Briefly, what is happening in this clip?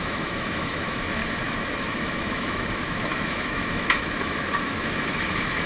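Steady rushing of a whitewater rapid.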